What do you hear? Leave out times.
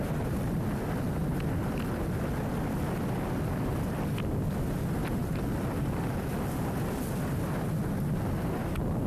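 CFMoto Cforce 1000 ATV's V-twin engine running steadily at low trail speed, mixed with wind buffeting the microphone. A few faint clicks scattered through.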